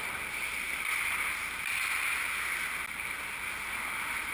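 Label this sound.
ice skates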